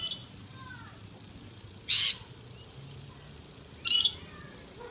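A wild bird calling three times, about two seconds apart: short, loud, high-pitched calls.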